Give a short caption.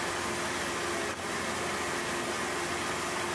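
Four-stroke outboard motor running at speed with the rush of the boat's churning wake, a steady hum under a loud even rush.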